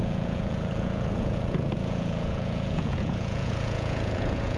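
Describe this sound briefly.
Small boat's engine running steadily at an even pitch, with a constant low drone.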